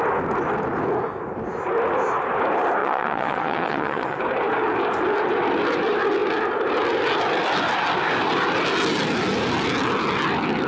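Jet noise from a Eurofighter Typhoon's twin EJ200 turbofan engines as the fighter manoeuvres overhead: a loud, steady rushing rumble that dips briefly about a second in, swells harsher around nine seconds, then falls away near the end.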